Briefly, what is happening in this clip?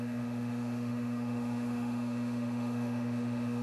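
Crankshaft grinding machine running with a steady, loud motor hum carrying a strong low tone.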